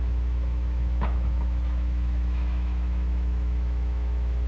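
Steady low electrical mains hum, with a single knock about a second in.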